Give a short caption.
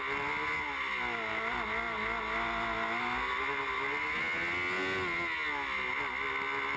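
Small open-wheel single-seater race car's engine heard from onboard, loud throughout, its pitch climbing under acceleration and dropping back as the throttle is lifted for corners, over and over.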